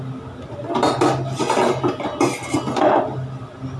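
Stainless steel kitchenware clinking and clattering: a small metal bowl and utensils knocked about on the counter in a run of sharp clinks starting about a second in, the loudest knock near three seconds.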